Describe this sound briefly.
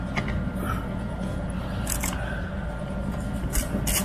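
Metal clicks and scrapes from an AR-15 muzzle brake being handled and twisted by hand on the barrel: a few scattered clicks.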